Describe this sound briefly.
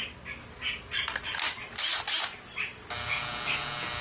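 Clicks, knocks and rustles as a cordless drill is handled.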